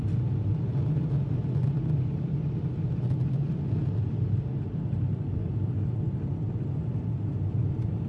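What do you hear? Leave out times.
Steady low roar of an airliner cabin in flight: jet engines and rushing air heard through the fuselage, with a faint steady hum above it.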